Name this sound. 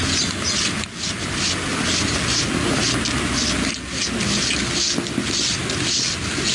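footsteps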